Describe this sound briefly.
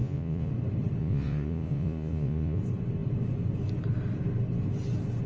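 A heater running with a steady low hum. Faint brief rustles and taps come from hands working tulle ribbon around a glass block.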